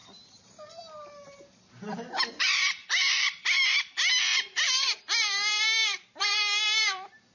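Husky puppy yapping and howling: a faint whine, then a run of short yaps about two a second, ending in two longer howls that rise and fall in pitch.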